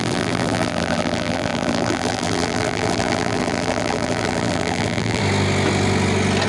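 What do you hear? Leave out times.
Caterpillar E70B hydraulic excavator's diesel engine running steadily while it digs and loads soil, its note shifting slightly a few times as the arm works.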